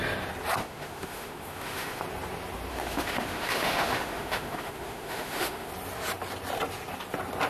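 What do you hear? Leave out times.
A cat scuffling with a cardboard tube and a sneaker on a tile floor: scattered light scratches, taps and rustles as her claws catch and scrape.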